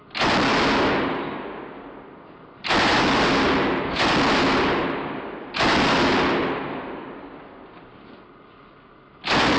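Negev 7.62 mm light machine gun firing short bursts of automatic fire: four bursts, each ringing off in a long echo, and a fifth starting near the end.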